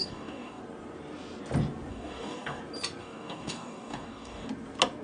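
Interior door being handled: a brief high squeak at the start, a dull thump about one and a half seconds in, then a sharp latch click and a low thump near the end as the door shuts.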